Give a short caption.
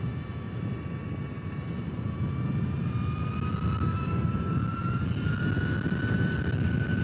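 Energica electric motorcycle under way.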